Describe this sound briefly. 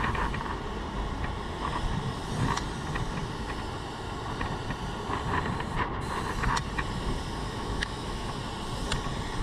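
Compressed-air paint spray gun hissing steadily as clear coat is sprayed.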